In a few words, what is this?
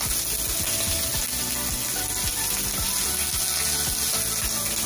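frying steak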